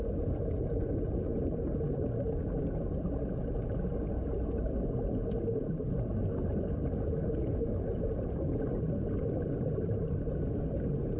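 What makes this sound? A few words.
underwater bubbles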